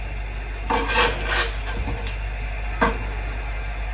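Kitchen knife slicing through a banana and scraping on a wooden cutting board: a few short cuts about a second in and one more near three seconds.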